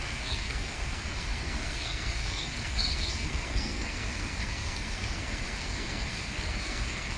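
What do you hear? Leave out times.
Outdoor ambience: a steady low rumble, with a few faint, short high bird chirps scattered through.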